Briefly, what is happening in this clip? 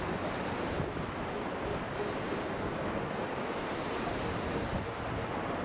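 Ocean surf breaking and washing up the beach in a steady rush, with wind noise on the microphone.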